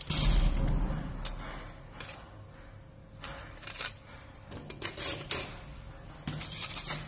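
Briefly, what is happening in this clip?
Irregular small clicks, taps and clatter of a Samsung J1 phone's bare circuit board and plastic parts being handled and set on a wooden table.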